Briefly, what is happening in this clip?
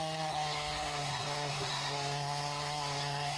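Stihl two-stroke chainsaw running at throttle while cutting a log.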